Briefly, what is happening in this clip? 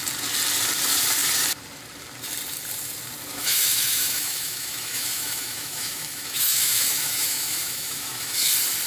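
Shrimp and mushrooms in cream sauce sizzling in a frying pan while being stirred, with several louder surges of sizzling.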